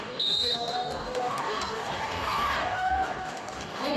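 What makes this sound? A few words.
whistle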